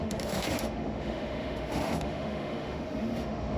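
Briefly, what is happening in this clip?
N scale model Conrail diesel locomotive running on the layout track.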